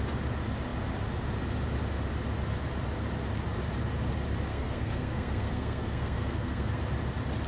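Steady low rumble and hum of the ferry Orange Osaka's engines running as it departs, with a few faint ticks.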